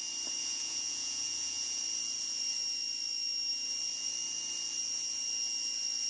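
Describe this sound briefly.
A steady high-pitched machine whine over a low hum, unchanging throughout.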